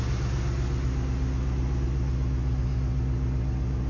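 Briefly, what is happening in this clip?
Supercharged 5.8-litre V8 of a 2014 Shelby GT500 fitted with ARH headers, idling steadily as heard from inside the cabin.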